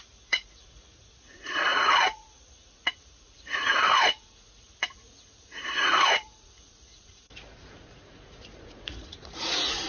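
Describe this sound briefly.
Hardened steel scraped across a glass bottle in three slow strokes with a thin squeal, a scratch test of the freshly tempered blade's hardness.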